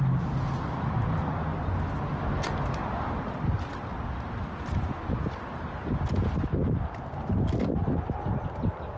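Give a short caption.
Steady outdoor background noise with a low hum like distant vehicles.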